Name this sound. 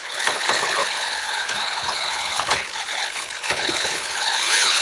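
RC car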